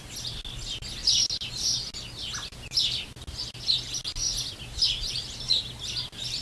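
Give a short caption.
Many small birds chirping continuously in quick, high notes, with an occasional longer call standing out.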